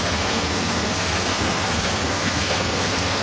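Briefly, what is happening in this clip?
Water rushing steadily through the paddles of a canal lock as the chamber is filled or emptied around a narrowboat, with a steady low hum underneath.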